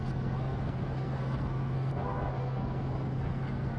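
Boat engine running at a steady pitch, with an even drone and no change in speed.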